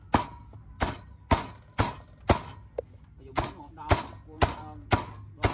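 Steady, evenly spaced chopping blows on wood, about two sharp strikes a second, as when food is chopped on a wooden board.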